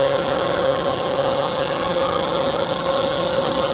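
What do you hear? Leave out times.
Neato robot vacuum running on carpet: a steady motor hum with a high whine over the suction hiss, and a few faint ticks along the way.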